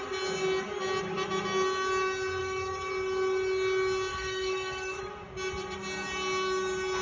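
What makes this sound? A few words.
air horn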